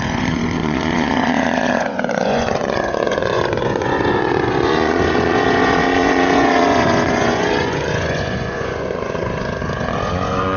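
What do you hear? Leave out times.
Pilot-RC 103-inch Laser aerobatic model plane's GP-123 petrol engine and propeller in flight, its pitch rising and falling in long sweeps as the plane manoeuvres.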